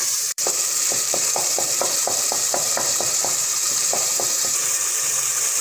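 Tomato and onion masala sizzling and bubbling in hot oil in a non-stick pot, a steady frying hiss as the tomatoes cook down with a little added water. A wooden spatula stirs through it in quick strokes, about five a second, from about half a second in until past the middle.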